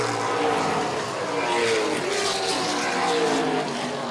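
A field of late model stock cars racing on a short oval track. Several V8 engines run at high revs at once, their pitches slowly rising and falling as the cars pass.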